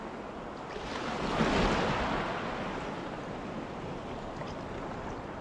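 Surf washing onto a beach, with one wave breaking louder about a second in, rising and then fading away.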